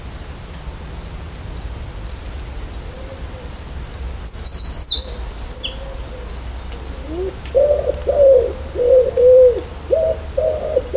Haldon Belvedere, Exeter, UK - Haldon Belvedere- Devon Wildland
This recording was made using a Zoom H4N. The recorder was positioned in the bracken and rowan and beech woods just to the North of the Haldon Belvedere- Lawrence Castle. It had just stopped raining. This recording is part of a series of recordings that will be taken across the landscape, Devon Wildland, to highlight the soundscape that wildlife experience and highlight any potential soundscape barriers that may effect connectivity for wildlife.